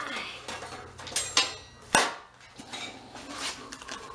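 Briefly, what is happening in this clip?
Sheet-metal parts of a Char-Broil grill clanking and rattling as they are handled and fitted together: a string of irregular sharp clinks and knocks with some metallic ring.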